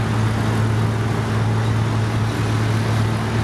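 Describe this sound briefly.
Heavy diesel dump truck engines running with a steady low hum and traffic noise.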